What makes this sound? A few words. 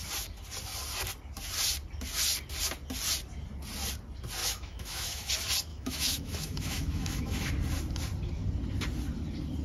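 paint brush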